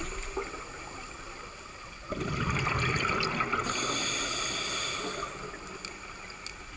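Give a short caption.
Scuba diver breathing through a regulator.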